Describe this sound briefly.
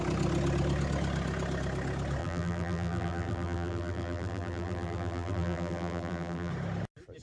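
A vintage grey tractor's engine running as the tractor drives toward and past the camera.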